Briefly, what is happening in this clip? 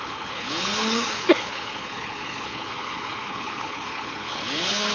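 A two-stroke chainsaw up in a tree is revved in several short blips, each rising and falling in pitch.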